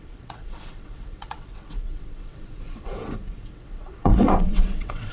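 Scattered light clicks and taps of a computer keyboard, with a louder thump and rustle near the end lasting about a second.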